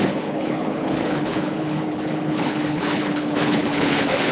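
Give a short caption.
Orion V transit bus with a Cummins M11 diesel and Allison World B400R automatic transmission under way.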